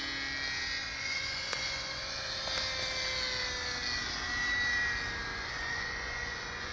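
Hirobo Shuttle Plus radio-controlled helicopter in flight, its .30-size glow engine and rotor whining steadily, with the pitch slowly sagging and rising as it manoeuvres.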